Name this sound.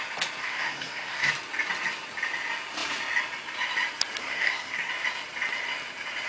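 model train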